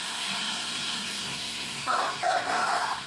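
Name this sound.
car polisher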